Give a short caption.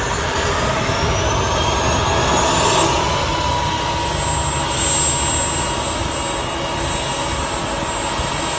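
Sikorsky S-64 Skycrane helicopter's turbine engines spooling up on the ground before takeoff.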